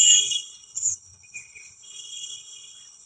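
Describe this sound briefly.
Insects droning steadily at a high pitch.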